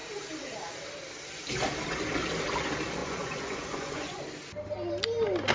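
Kitchen tap running in a steady stream, fuller from about one and a half seconds in, cut off abruptly near the end.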